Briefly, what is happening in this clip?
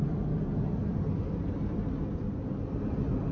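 Steady low rumble of in-flight cabin noise aboard an Airbus A330neo airliner, the engines and airflow heard from inside the cabin.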